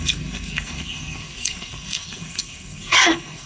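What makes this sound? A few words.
cough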